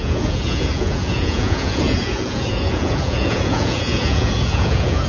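Intermodal freight train cars carrying highway trailers rolling past close by. The steel wheels make a steady, loud rolling noise on the rails.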